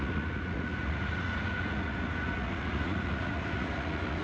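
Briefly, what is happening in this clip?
GBRf Class 66 diesel-electric locomotive, a two-stroke V12, running as it approaches at the head of a freight train, a steady low rumble with a thin high whine that holds throughout.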